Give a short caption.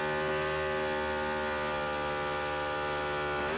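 Motorcycle engine held at high revs during a burnout, its rear tire spinning and smoking on the pavement.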